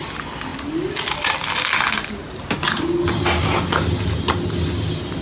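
Close-up chewing of a mouthful of pizza stuffed with raw cabbage: crunching and wet mouth clicks, busiest between about a half and one and a half seconds in. A low steady hum sits underneath from about two and a half seconds in.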